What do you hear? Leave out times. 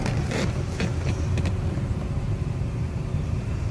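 Low steady rumble heard inside a car's cabin.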